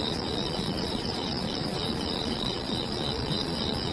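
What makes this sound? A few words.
insects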